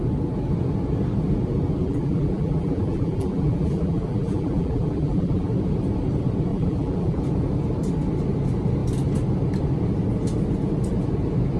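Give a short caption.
Steady low rumble of an Airbus A350-900's Rolls-Royce Trent XWB engines and rushing airflow, heard inside the cabin during the climb out, with a few faint clicks.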